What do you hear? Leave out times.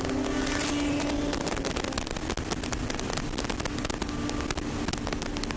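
Kawasaki Z900's inline-four engine pulling hard in a high gear at around 160 to 180 km/h, its pitch climbing slowly as the speed builds, under heavy wind rush.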